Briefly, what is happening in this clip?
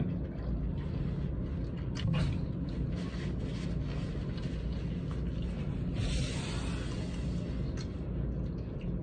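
Eating sounds of someone eating noodles from a bowl with a fork: scattered small clicks and mouth noises over a low steady hum.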